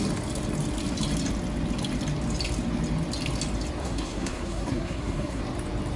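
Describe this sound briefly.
Hot water being poured off a bowl holding a microwave-poached egg, trickling and splashing into a kitchen sink, with a steady low hum behind it.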